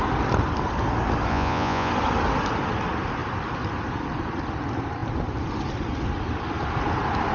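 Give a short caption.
Road traffic: a steady low rumble with several cars passing one after another, each rising and falling away.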